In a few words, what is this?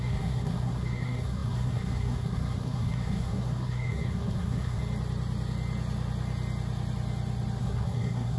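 heavy machinery engine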